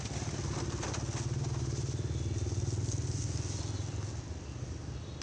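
A motor vehicle's engine passing by: a steady low hum that grows louder to about two seconds in, then fades away.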